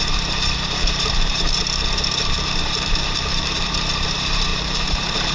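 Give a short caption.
Engine of a two-wheel-drive off-road motorcycle running steadily while riding.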